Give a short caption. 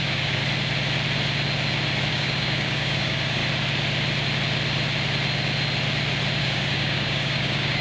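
CP Class 1900 diesel-electric locomotive's engine idling steadily with the locomotive at a standstill, run up for testing after heavy maintenance. A thin, steady high whine sits over the low engine drone.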